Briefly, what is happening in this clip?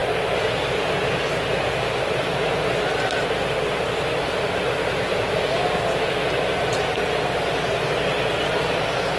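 Ballpark crowd ambience: a steady murmur of many voices, broken by a few sharp knocks.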